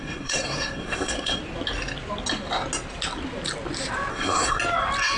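Metal spoon and fork clinking and scraping on a ceramic plate, a few sharp clinks with the loudest about half a second in. Near the end a rooster starts crowing, one long held call.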